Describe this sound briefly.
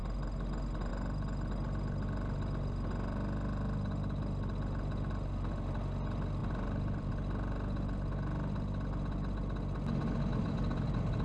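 A large model airplane's piston engine starting: a few knocks.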